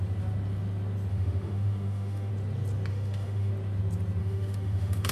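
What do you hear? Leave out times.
Steady low hum of commercial kitchen equipment running.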